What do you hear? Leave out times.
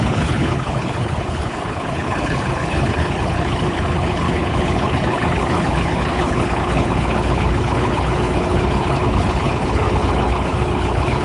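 Car on the move: a steady engine hum with road noise, unchanging throughout.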